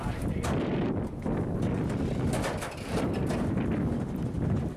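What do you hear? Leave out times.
Background chatter of a crowd walking to board a boat, with footsteps and knocks on the pier and gangway over a steady low rumble.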